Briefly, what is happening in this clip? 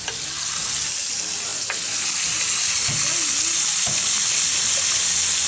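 Squid and baby octopus sizzling in butter on a hot round griddle pan, with a few light clicks of metal tongs against the pan as the pieces are turned.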